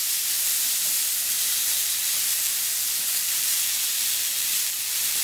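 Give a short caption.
Thinly sliced pork sizzling in a hot nonstick frying pan as it is stirred with chopsticks: a steady high frying hiss with a few light taps.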